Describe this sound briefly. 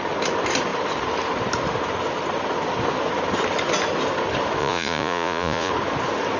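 Scattered light metal clicks and clinks as a cricket helmet's steel grille and its side bracket and nut are handled and fitted.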